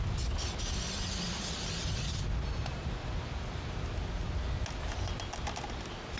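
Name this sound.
cooking spray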